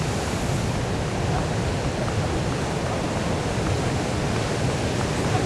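Rough sea with wind: a steady, dense rush of breaking surf.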